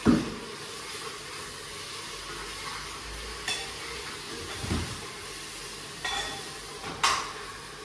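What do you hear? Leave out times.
Kitchen cookware sounds.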